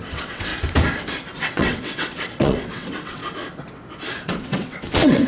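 A person's breathy gasps and cries, each one falling in pitch, coming about once a second; the loudest comes near the end, then the sound cuts off abruptly.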